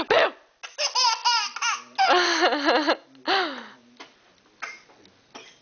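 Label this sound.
baby laughter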